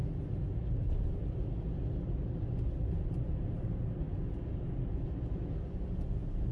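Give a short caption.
Steady low rumble of a car driving on a road, engine and tyre noise together, with a few light knocks.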